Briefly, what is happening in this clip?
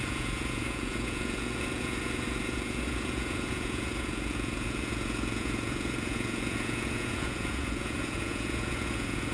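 Honda CBR600F inline-four engine running steadily under way, with road noise.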